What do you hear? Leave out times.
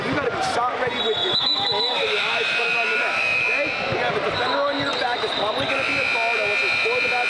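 Basketball gym ambience: many overlapping voices and basketballs bouncing on the hardwood court.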